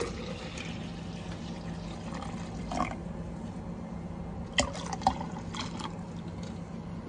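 Milk pouring into a glass jug: a full pour at first that dies down within half a second to a thin trickle, with a few faint ticks about two and a half and four and a half seconds in, over a low steady hum.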